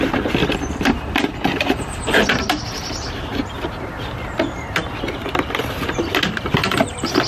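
A cardboard box being handled while rubber bands are stretched around it to hold it shut: a run of sharp taps and clicks, with brief rustling and scraping of the cardboard.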